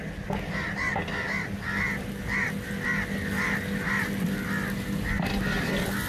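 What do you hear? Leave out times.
Water gushing steadily from a pipe outlet into a concrete tank.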